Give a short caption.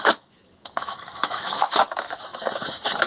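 Thin cardboard boxes being torn apart by hand: repeated ripping of brown cardboard and white paperboard, in uneven bursts with short pauses between tears.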